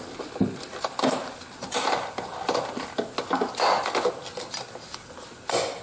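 Small clicks, taps and short rubbing sounds of a metal carburetor being worked by hand into an unheated rubber intake boot, with a few sharper clicks among them.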